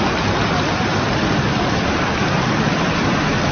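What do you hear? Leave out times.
Steady city street traffic noise from cars and buses.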